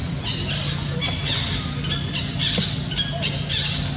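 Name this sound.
animal call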